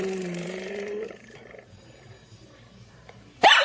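An animal vocalising: a drawn-out low moaning call that rises slightly and lasts about a second and a half, then a loud, short, high-pitched squeal near the end.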